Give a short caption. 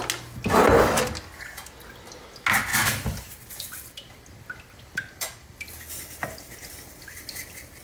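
Intermittent knocks, clinks and scrapes from a glass French press carafe and a metal measuring scoop being handled and set down on a kitchen counter.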